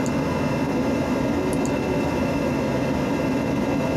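Steady whirring hum of an old PC running, with two faint clicks of the mouse buttons as the menu is worked, one near the start and one a little before halfway.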